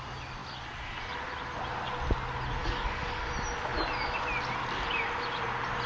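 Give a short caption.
Outdoor ambience: birds chirping over a steady rush of noise and a low hum.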